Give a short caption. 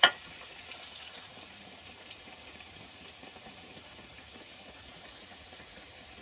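Coconut-filled puli pitha dumplings frying in hot oil in a pan.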